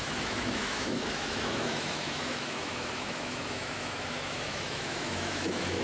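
High-pressure water jet from a self-service car-wash lance, a steady loud hiss of spray on the car's body at the rinse stage, washing off the soap.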